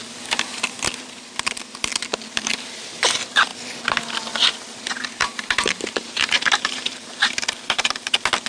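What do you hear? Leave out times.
Plastic lower dash trim panel being pulled free under a car's steering column, with a few heavy thumps and pops.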